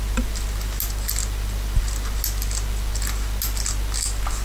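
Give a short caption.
Scattered light metallic clicks, about ten of them at irregular intervals, as a key is turned in and pulled out of an Abloy Easy disc-detainer cylinder lock.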